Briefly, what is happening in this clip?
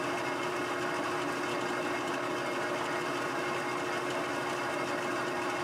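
Metal lathe running in back gear, a steady mechanical whir with a constant gear whine, while a single-point tool cuts 13-threads-per-inch threads on a shaft.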